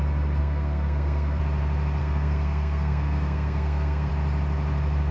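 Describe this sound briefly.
A fishing boat's engine running steadily under way: a loud, constant low drone.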